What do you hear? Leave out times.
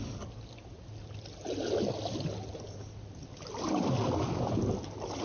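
Canoe being paddled through floodwater.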